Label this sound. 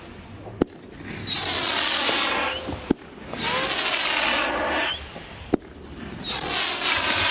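fireworks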